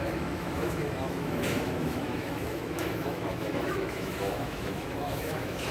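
Interior of a Kawasaki–CRRC Qingdao Sifang CT251 metro train running through a tunnel: steady rumble of wheels on rail with a low steady hum from the train, under passengers' chatter.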